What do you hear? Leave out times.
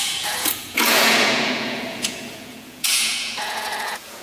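A metal-clad wall light switch being clicked several times.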